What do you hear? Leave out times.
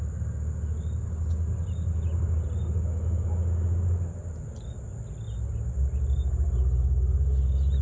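Wind buffeting the phone's microphone.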